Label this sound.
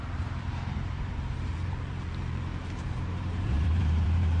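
truck engine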